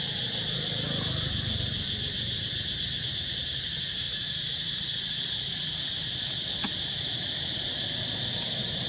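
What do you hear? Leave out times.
Steady, high-pitched chorus of insects buzzing without a break.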